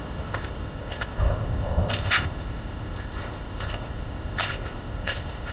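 A garden hoe chopping into and scraping soil: a series of short, sharp strikes, roughly one every half-second to second, the loudest about two seconds in.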